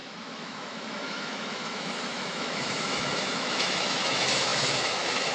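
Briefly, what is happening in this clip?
Freight train hauled by a Bombardier Traxx electric locomotive passing at speed with flat wagons carrying tank containers.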